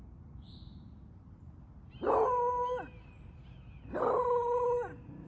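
A dog howling twice, two held notes just under a second each, about two seconds apart, with faint short high chirps before and after.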